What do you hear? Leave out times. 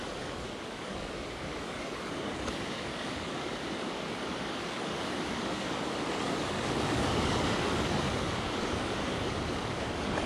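Sea surf washing and swirling against shoreline rocks, swelling and ebbing in slow surges.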